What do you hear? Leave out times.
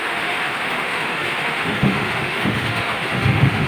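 Steady rain falling on a dirt yard and nearby tin roofs, an even hiss.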